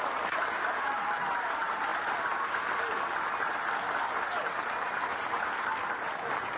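Studio audience applauding, a steady, even clatter of many hands, heard on an old radio broadcast recording.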